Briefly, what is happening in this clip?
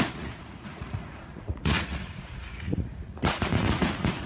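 Fireworks going off.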